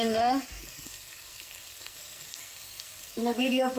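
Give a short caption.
A wooden spatula stirring fried liver pieces in a non-stick wok, with a faint frying sizzle.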